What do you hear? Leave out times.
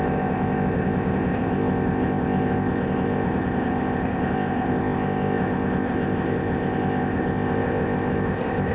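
Airbus A319 jet engines and airflow heard from inside the cabin in climbing flight: a steady drone with several fixed whining tones over a rushing hiss.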